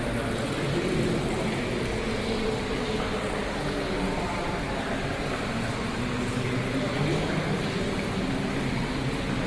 walking In the gallery, Fountain
Munich, Germany, 11 May 2014, ~12:00